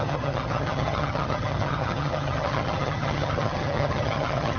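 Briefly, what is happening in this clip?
Twin outboard engines of an Atlantic 75 lifeboat running steadily at low speed, heard close up from the stern of the boat.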